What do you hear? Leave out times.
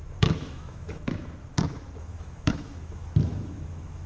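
A basketball bouncing on an outdoor hard court as it is dribbled and shot.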